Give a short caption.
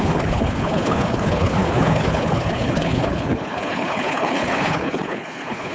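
Class 37 diesel-electric locomotive's English Electric V12 engine running under power as it hauls a test train past.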